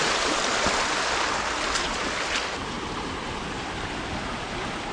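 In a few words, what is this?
stream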